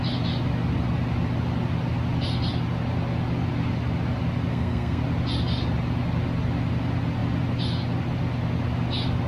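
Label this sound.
hum and birds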